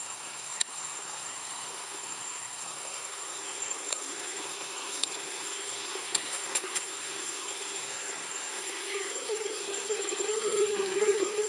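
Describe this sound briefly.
Steady outdoor hiss with a constant thin high-pitched insect whine and a few light clicks.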